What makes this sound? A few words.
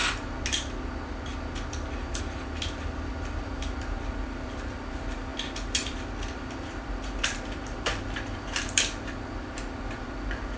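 cordless drill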